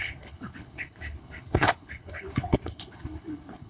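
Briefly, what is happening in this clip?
Footsteps and scattered light ticks on a dirt path.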